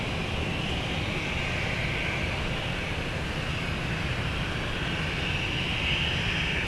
MSP Spotters Park - 30L Operations from the Spotters Park July 4, 2022
A nice warm summer Independence Day evening at the Minneapolis/St Paul International Airport Spotters Park. Planes were landing and taking off on 30L (The close runway) 30R and takeoffs on 17 at the time.
4 July 2022, 19:54